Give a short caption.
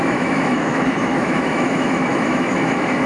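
Electric passenger train running at speed, its wheels rolling over the rails in a steady, even rush of noise.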